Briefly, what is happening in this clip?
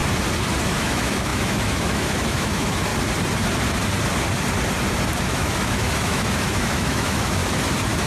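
A river in full flood, bursting its banks after torrential rain, its muddy torrent rushing across a street in a steady, unbroken noise of turbulent water.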